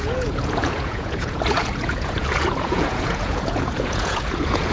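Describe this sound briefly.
Lake Superior waves washing onto a sandy beach: a steady rush of water with a low rumble of wind underneath.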